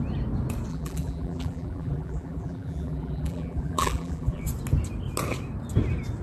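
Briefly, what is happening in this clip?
Pickleball rally.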